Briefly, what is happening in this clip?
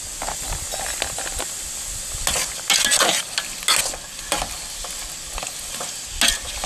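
Broth bubbling at the boil in an aluminium pot.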